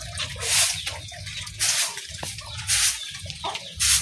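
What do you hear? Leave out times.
Chickens clucking.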